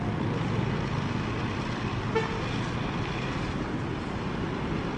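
Steady rumble of a coach's diesel engine and traffic moving through a bus terminal, with one short horn toot about two seconds in.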